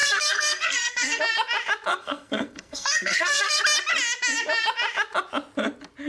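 Children's high-pitched laughter, joined by others, in two long fits: one at the start and another about three seconds in.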